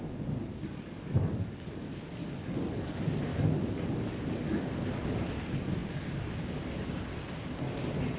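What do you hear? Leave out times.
Steady rain falling on wet pavement with rolling thunder.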